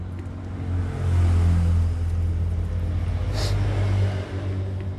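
A motor vehicle's engine running nearby, a steady low hum that swells about a second in and eases off toward the end. A short rasp a little past halfway, as electrical tape is pulled off the roll.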